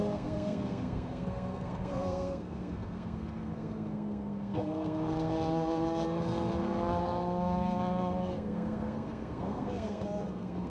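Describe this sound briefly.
Straight-six engine of a BMW E36 M3, heard from inside the cabin on a spirited downhill run.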